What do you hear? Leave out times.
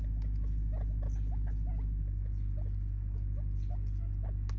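Spurfowl beaks pecking at seed in a plastic tub, a scatter of quick sharp taps and clicks that come in bunches, over a steady low hum.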